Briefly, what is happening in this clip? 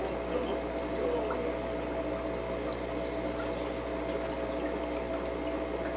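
Aquarium filter running: water trickles and pours steadily over a constant hum.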